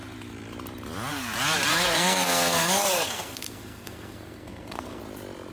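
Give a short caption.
Two-stroke chainsaw cutting through brushy deadfall, revving up into each cut and dropping back to idle between cuts, again and again.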